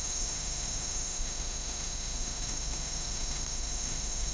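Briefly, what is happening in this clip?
Night-time chorus of crickets and other insects in tropical forest, a steady, unbroken high-pitched trilling, picked up by a trail camera's microphone, with a faint steady lower tone beneath it.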